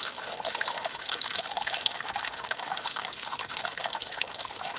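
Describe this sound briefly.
Shallow stream water trickling and babbling steadily, a light, bright rush of many small splashes with no low rumble.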